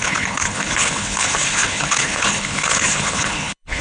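Scissors cutting through a paper sheet: a string of faint, short snips and clicks as the blades close along the cut.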